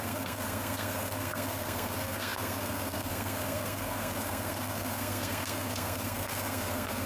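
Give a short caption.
Ground chicken simmering and sizzling in a sauce in a frying pan, a steady bubbling fry.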